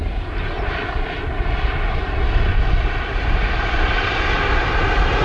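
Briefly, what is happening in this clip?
Air Tractor AT-402 agricultural plane's PT6A turboprop engine and propeller in low flyovers.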